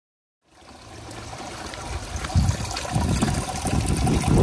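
Water trickling in a garden pond and stream, fading in about half a second in and growing louder, with irregular low buffeting on the microphone.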